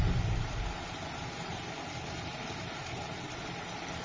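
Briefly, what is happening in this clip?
Steady rushing hiss of lit gas-stove burners under a kadhai of simmering tomato sauce and a pot of boiling pasta.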